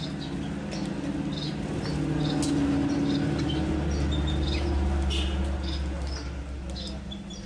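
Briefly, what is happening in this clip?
Small aviary birds, munias among them, giving many short, high chirps while feeding together.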